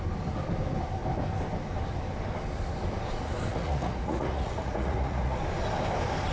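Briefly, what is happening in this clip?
Cabin noise of a Class 376 Electrostar electric multiple unit running on the line.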